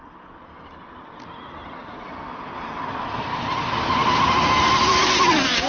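Electric RC speed-run car approaching fast and passing close by: the high whine of its motor and drivetrain grows steadily louder, then drops in pitch as it goes past near the end.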